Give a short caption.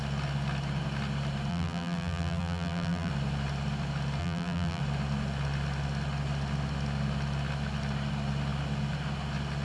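Piston engine and propeller of a single-engine light aircraft droning steadily, heard from inside the cockpit.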